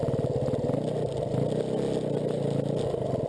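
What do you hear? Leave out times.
Dirt bike engine running close to the microphone while riding.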